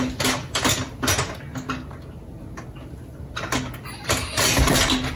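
Metal frame of a children's gymnastics bar knocking and rattling under a child's weight as she moves on it: a run of short knocks about twice a second at first, then a louder cluster of knocks about four and a half seconds in.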